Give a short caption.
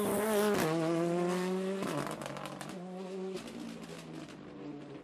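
Ford Fiesta R5 rally car's turbocharged 1.6-litre four-cylinder engine driven flat out, its pitch climbing and breaking over and over through rapid gear changes on several passes, with tyres squealing through the tight bends.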